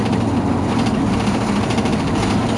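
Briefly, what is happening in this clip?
Mercedes-Benz Citaro G C2 articulated bus's diesel engine idling steadily with a low hum while the bus stands still.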